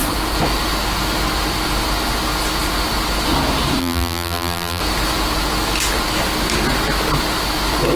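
Afterlight Box ghost-box software putting out steady static hiss, with faint chopped snatches of sound drifting in and a brief sharper hiss about five and a half seconds in.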